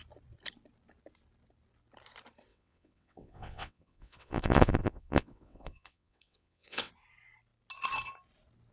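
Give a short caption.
A metal fork clinking and scraping against a clear glass bowl, in clusters of quick clinks with a short ring, as the last of the noodles are scraped out.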